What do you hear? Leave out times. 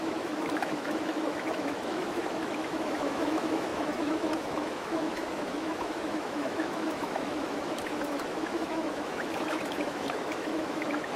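Steady sound of a flowing stream, running water without a break.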